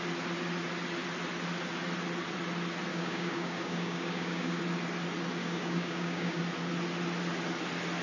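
A running electric fan: a steady low motor hum over an even rushing-air hiss, unchanging throughout.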